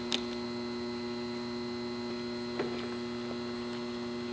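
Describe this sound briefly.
Steady electrical mains hum.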